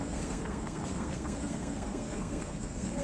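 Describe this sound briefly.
Sri Lanka Railways Class M2c diesel locomotive 626 running at speed, a steady mix of engine and rail noise.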